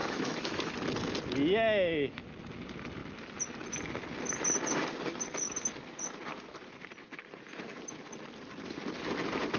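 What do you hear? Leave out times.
Electric mountain bike running downhill over loose gravel and rock: a steady crunch of tyres with frequent knocks and rattles from the bike.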